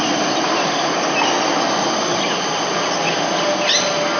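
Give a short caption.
Steady outdoor ambience by a canal: an even, high insect drone over a low, continuous hum, with a few faint short chirps.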